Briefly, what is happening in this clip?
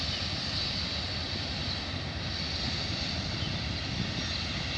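Canadian Pacific freight train's cars rolling steadily past at a distance, a continuous rumble of wheels on the rails with a high hiss.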